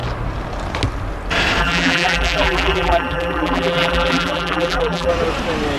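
A low steady rumble that cuts off abruptly about one and a half seconds in. Voices talking outdoors follow, over the same low background rumble.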